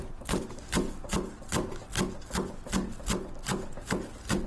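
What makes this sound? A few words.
knife chopping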